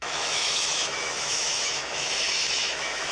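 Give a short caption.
Norfolk & Western 611, a J-class 4-8-4 steam locomotive, getting under way.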